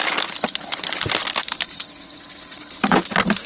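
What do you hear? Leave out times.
Breakfast things being taken out of a storage box and set down on a table: plastic packaging rustles and crinkles with small clicks.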